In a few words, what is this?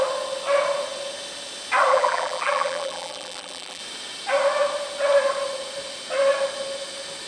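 dog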